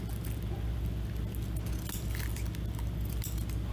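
Scissors cutting loofah netting: a few faint, short snips, the clearest about two seconds in and another about a second and a half later.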